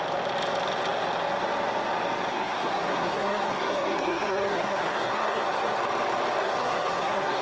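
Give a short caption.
MSC 10" x 54" vertical milling machine's spindle motor and head starting up abruptly and running steadily with a whirring drive.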